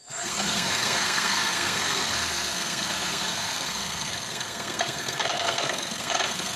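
Toyota Aqua (Prius C) hybrid's 1.5-litre four-cylinder petrol engine comes on sharply about half a second in and runs with a loud rattling noise and heavy vibration, with a few louder clattering moments near the middle. The rough running goes with a P0171 system-too-lean code.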